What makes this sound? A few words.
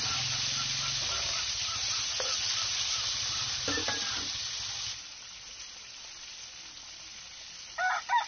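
frying fish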